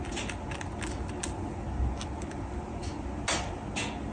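Chinchilla nibbling dried orange peel: sparse, small, crisp crunching clicks, with one sharper click about three and a half seconds in.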